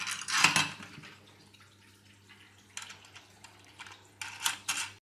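Metal U-bolt and bracket of an antenna mount clinking and rattling as they are handled and fitted, loudest about half a second in, with a few shorter rattles later before the sound cuts off abruptly.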